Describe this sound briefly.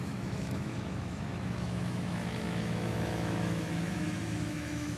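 Racing motorcycle engines revving hard as bikes pass on the circuit, the pitch rising and falling with the throttle and gear changes.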